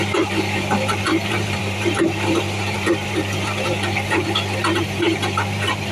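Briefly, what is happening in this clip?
Hoover front-loading washing machine tumbling a wash: a steady low hum under irregular light clicks and taps as the wet load and water turn in the drum, with a few louder knocks.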